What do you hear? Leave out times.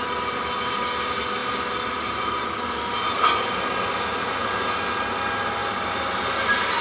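Crane ship's machinery running with a steady mechanical drone, with occasional metallic clanks and short squeals while the boom works.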